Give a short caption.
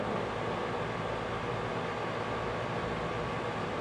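A steady background hum runs while the Oneida Black Eagle compound bow is drawn.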